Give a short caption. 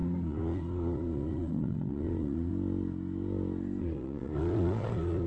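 Dirt bike engine under way, heard from on board.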